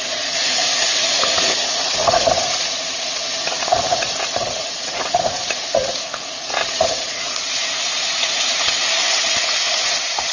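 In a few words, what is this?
frying meat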